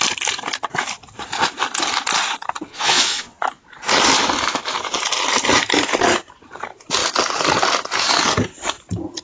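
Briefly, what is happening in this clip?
Plastic mailer bag crinkling and tearing as it is ripped open by hand, with several sharp cracks along the way.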